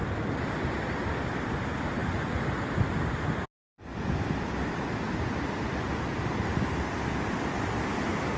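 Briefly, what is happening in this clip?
Sea surf.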